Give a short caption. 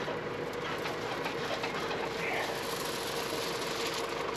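The engine of an adzuki bean harvesting machine runs at a steady idle with a constant hum. Dry bean stems crackle and click as they are pulled by hand out of its drum, which has jammed with stems and stopped turning.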